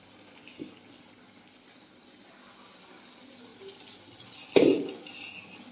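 Water trickling and dripping from a spoon into a pan of chhena balls boiling in sugar syrup. The water is added to raise a froth on the syrup. The bubbling is faint, and two sudden louder sounds come near the end.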